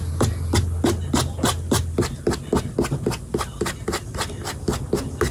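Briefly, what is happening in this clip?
Hands working slime.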